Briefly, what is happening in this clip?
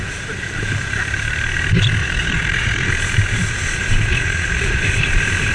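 A wheelbarrow being towed over snow on a rope behind an ATV.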